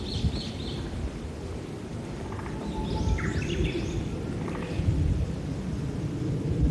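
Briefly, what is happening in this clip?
Wild birds calling.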